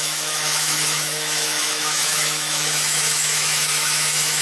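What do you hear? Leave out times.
Electric orbital polisher with a foam buffing pad, buffing a bare metal grille.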